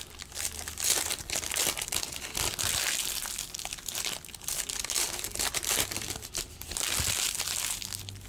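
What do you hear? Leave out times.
Foil trading-card pack wrappers crinkling and tearing as they are ripped open by hand, in a run of irregular crackly bursts.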